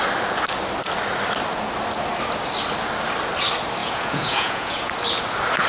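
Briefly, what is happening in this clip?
Two dogs romping and chasing each other in snow: scattered sharp taps and thumps, with faint high chirps in the background.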